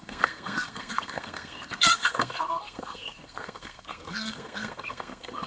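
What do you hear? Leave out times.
A mixed flock of Muscovy ducks, chickens and domestic geese feeding from a shallow grain tray: a steady patter of quick pecking clicks with scattered clucks and short calls.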